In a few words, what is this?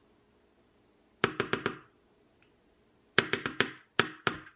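frozen berries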